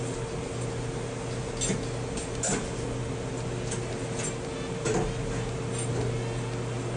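Steady low machine hum, with a few short, sharp metal clinks about one and a half, two and a half and five seconds in from tools working on the fan's nuts inside the CNC machine.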